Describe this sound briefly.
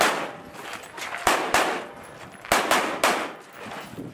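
Firearm shots from a competitor running a 3-gun stage. They come in quick pairs and short strings.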